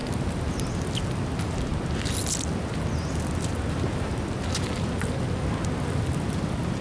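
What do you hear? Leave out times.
A ripe star fruit being squeezed in a hand, squelching, while its juice drips and trickles onto the leaves below: scattered soft ticks.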